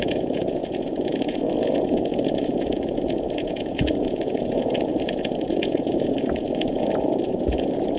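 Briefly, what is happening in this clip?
Underwater noise picked up by a hydrophone: a steady, machine-like hum with many scattered sharp clicks and ticks. These are the repetitive underwater noises that are unusually intense on this dive.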